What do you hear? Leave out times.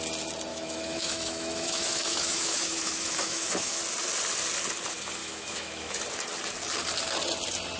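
Hart cordless stick vacuum running on carpet, its motor pitch shifting as the head is pushed back and forth. It sucks up fluff and hard debris, which rattle and click sharply through the head.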